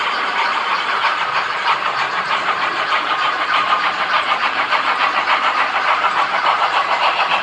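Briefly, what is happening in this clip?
Model trains running on the layout: the rapid, rhythmic clicking and rattle of wheels over the track.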